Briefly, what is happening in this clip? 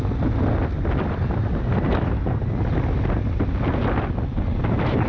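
Wind buffeting the microphone: a loud, constant low rumble with frequent short gusts.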